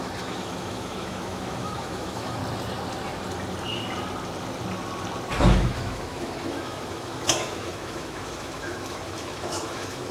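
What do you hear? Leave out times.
Lentil-fritter batter frying in hot oil in an aluminium kadai, a steady sizzle.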